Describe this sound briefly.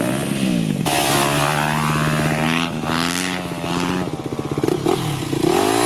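Motocross bike engine under load, revving up and dropping back again and again as the rider shifts and works the throttle.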